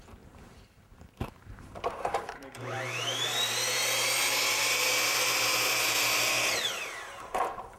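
Bosch miter saw cutting crown molding: the motor spins up with a rising whine, runs steadily for about four seconds through the cut, then winds down. A few light clicks of the molding being handled come before it.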